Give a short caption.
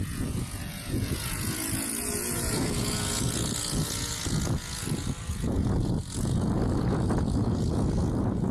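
Model Fokker Dr.1 triplane's motor and propeller running at full power: it comes up loud as the plane takes off and passes, its pitch sliding down as it goes by.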